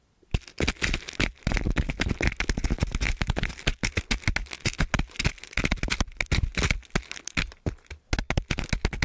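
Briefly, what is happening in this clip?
Chickens pecking scratch grains right at a GoPro camera: rapid, irregular clicks of beaks striking the grain and the camera housing, with a few short pauses.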